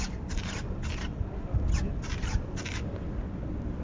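Handheld camera handling noise: about six short rustling rubs close to the microphone in the first three seconds, over a steady low rumble.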